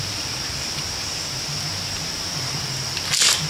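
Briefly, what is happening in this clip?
Steady high-pitched insect chirring.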